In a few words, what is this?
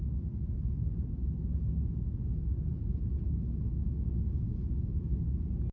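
vehicle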